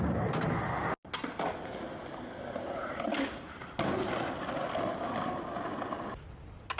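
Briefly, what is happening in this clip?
Skateboard wheels rolling on concrete and paving, with sharp clacks of tails popping and boards landing or hitting the ground. The sound cuts abruptly between short takes several times.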